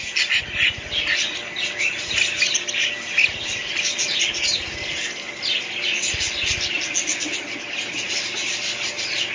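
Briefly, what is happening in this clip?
A flock of caged budgerigars chattering, a dense unbroken run of rapid chirps, warbles and squawks from many birds at once.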